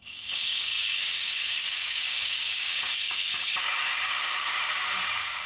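Pressure King Pro electric pressure cooker blasting steam out of its release valve in a loud, steady hiss as the pressure is manually quick-released. The hiss starts abruptly just after the valve is flipped and fades near the end as the pressure is spent.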